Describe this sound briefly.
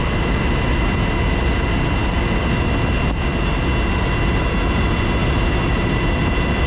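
UH-60 Black Hawk helicopter in cruising flight, heard inside the cabin: its twin turboshaft engines and rotor make a loud, steady din with a steady high-pitched whine running through it.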